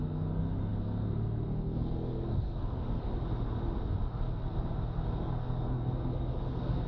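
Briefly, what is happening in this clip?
2018 BMW F90 M5's twin-turbo V8 at full throttle on track.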